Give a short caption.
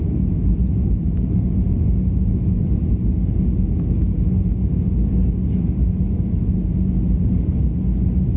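Airbus A320 cabin noise on the approach to landing: a steady rumble of engines and rushing air with a constant low hum, heard from inside the cabin.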